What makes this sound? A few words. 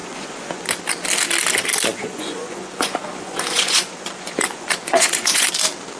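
poker chips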